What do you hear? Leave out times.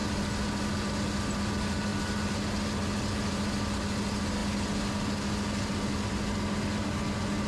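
Combine harvester's diesel engine running steadily at working speed: a deep, even hum with fainter higher tones above it, with no change in speed.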